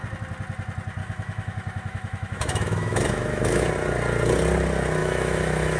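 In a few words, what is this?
small engine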